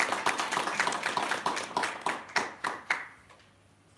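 A small audience applauding, the dense clapping thinning to a few last separate claps about three seconds in and then stopping.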